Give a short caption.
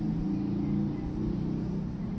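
Steady low rumble.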